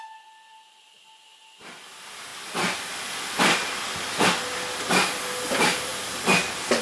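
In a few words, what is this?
steam locomotive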